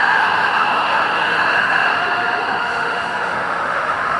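Loksound 3 sound decoder in a Bachmann OO gauge Cravens class 105 diesel multiple unit model, playing a steady diesel engine running sound through the model's small speaker as the unit runs along the track.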